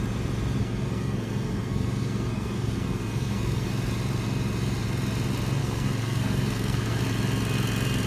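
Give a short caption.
Engine of a Spider remote-controlled slope mower running steadily at an even pitch as it mows a grass bank.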